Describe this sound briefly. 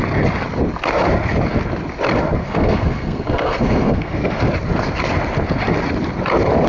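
Cross-country skis skating on a snowy track.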